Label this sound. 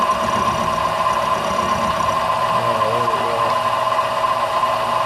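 milling machine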